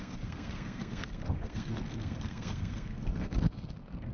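Wind buffeting the microphone at sea, with crinkling and handling knocks from a plastic bag right beside it. Near the end the sound turns muffled as the bag covers the microphone.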